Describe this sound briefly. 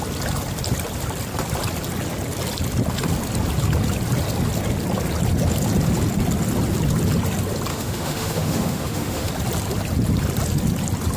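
Wind buffeting the microphone and water washing along the hull of a J24 sailboat under sail, the low wind rumble rising and falling in gusts.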